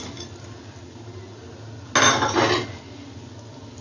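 Kitchenware clattering against a metal frying pan as fried prawns are tipped into coconut-milk curry and stirred, with one short, louder clatter about two seconds in.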